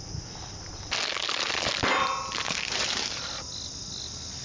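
A small dog scrabbling behind a bed in a tent: about a second in, a burst of rustling and scratching against fabric, with a thump about two seconds in and a brief rattle after it.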